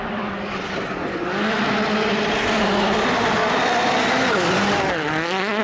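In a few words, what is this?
rally car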